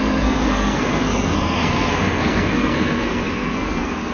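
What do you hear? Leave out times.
Road traffic passing on a city street: a motorcycle and cars drive by.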